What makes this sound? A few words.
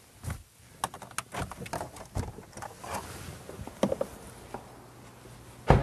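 car interior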